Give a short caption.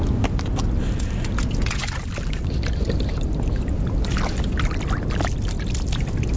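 Harbour water sloshing and trickling, with many small splashes over a steady low rumble.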